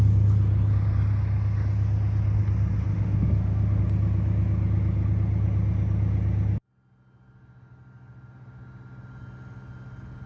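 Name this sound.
truck engine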